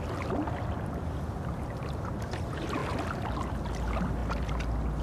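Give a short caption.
A wooden canoe being paddled on calm water: irregular small splashes and trickles from the paddle and water along the hull, over a steady low rumble.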